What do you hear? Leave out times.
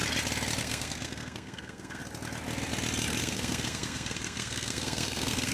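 Radio-controlled scale off-road truck driving.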